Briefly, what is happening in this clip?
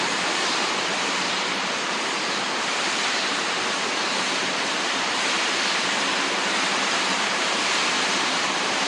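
Steady, even background hiss of a large, empty covered train station hall.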